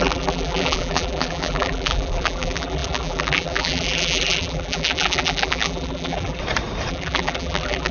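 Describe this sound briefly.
Small handling noises: scattered clicks and taps as an instant-coffee sachet is handled and emptied into a steel camp cup.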